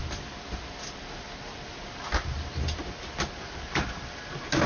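A few scattered light clicks and taps as a laptop's LCD panel is handled and fitted in its plastic lid, with one louder knock near the end.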